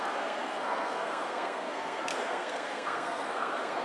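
Steady din of a busy dog-show hall: crowd chatter mixed with many dogs yipping and whining in the background. A brief sharp click cuts through about two seconds in.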